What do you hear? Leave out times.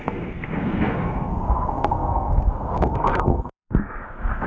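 Sea water rushing and splashing around a bodyboard riding through surf, heard through a waterproof action-camera housing, with droplets ticking on the case.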